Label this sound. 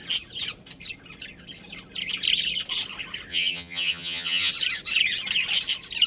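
budgie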